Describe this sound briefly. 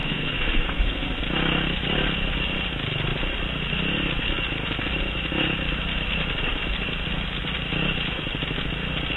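Dirt bike engine running steadily under way on rough ground, heard from the rider's helmet, with rattles and a few brief knocks from the bike over bumps.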